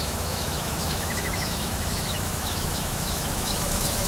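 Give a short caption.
Outdoor garden ambience: small birds chirping again and again over a steady, even background hiss.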